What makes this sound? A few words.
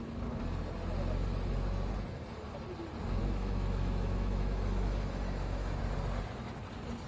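truck engine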